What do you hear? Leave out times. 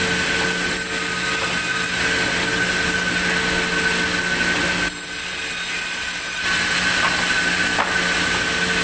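Sawmill band saw running with a steady whine, cutting lengthwise through large wooden planks in repeated passes, with several short, quieter spells between cuts.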